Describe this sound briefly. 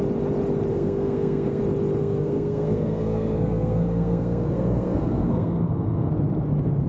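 2015 Yamaha R1's crossplane inline-four engine, heard from a camera on the bike.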